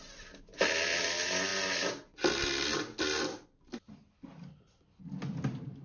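Cordless impact driver driving screws through a drawer box into its drawer front: one long run of about a second and a half, then two shorter bursts. Near the end a drawer slides shut on its runners.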